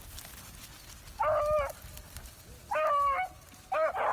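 A beagle hound barking twice, two short barks about a second and a half apart. A short burst of hiss follows near the end.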